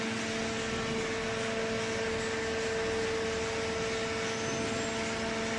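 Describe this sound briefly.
Hydraulic power unit of a fully automatic horizontal paper baler running: a steady mechanical hum with a constant low whine over a hiss.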